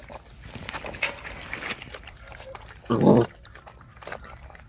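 Puppies eating cooked rice from a steel pot, with many small clicks of chewing and muzzles knocking the pot. About three seconds in there is one short, loud, low burst.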